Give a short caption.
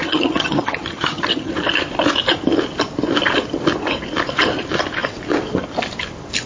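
A person biting and chewing a crisp lettuce wrap of green papaya salad and salmon sashimi.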